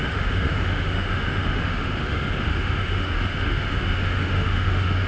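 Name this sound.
airplane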